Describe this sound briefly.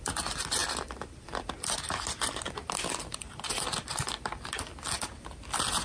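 Thin kami origami paper rustling and crinkling as it is folded and creased by hand, in quick irregular crackles with short pauses between.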